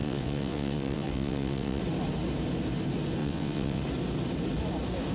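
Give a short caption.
Steady cabin noise of a jet airliner descending: a constant rumble of engines and rushing air.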